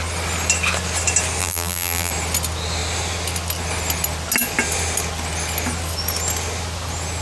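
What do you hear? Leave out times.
A large glass jar clinking and tapping now and then as a gloved hand works at its mouth: a few sharp clinks.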